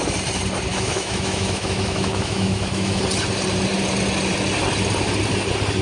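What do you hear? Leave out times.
Schwing SX 42M truck-mounted concrete pump running under load while pumping concrete: a steady low engine drone.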